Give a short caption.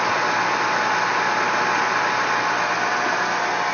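Baldor 7.5 hp three-phase electric motor running on a small Mitsubishi variable-frequency drive: a steady motor and fan hum with whining tones that glide slowly as the drive's speed shifts.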